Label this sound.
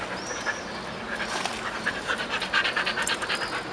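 dog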